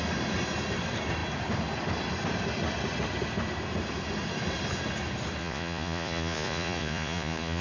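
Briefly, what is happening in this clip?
Loaded aluminum open-hopper coal cars rolling past, a steady rumble of wheels on rail with clickety-clack over the joints.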